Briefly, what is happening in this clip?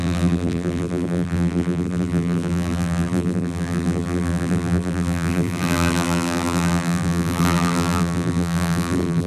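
Engine of a small off-road 4x4 revving up and down repeatedly under load as it crawls up a rubble pile.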